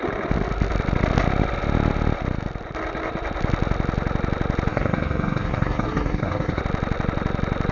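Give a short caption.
Motorcycle engine running.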